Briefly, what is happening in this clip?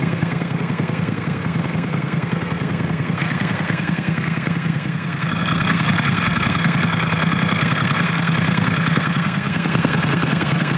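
Moto Guzzi Norge 1200 GT 8V's 1151 cc transverse 90-degree V-twin running steadily at idle, with a mechanical clatter over the low engine note. The upper part of the sound changes abruptly a few times while the engine speed stays the same.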